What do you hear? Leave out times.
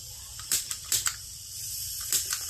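RAVS butane torch flame hissing steadily.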